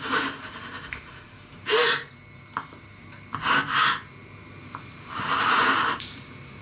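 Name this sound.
breathing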